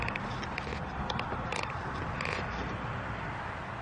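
Scattered light clicks and creaks from a handheld camera being handled while someone tries to zoom it, over a low steady hum.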